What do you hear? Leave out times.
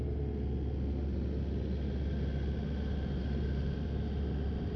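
Kubota KX080-4 excavator's diesel engine running steadily.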